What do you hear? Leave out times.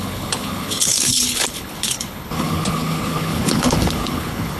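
A car tyre rolling over and crushing small objects on asphalt: several sharp cracks and crunches over the low hum of the car's engine.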